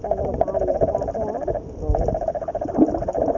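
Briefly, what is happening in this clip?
Underwater noise.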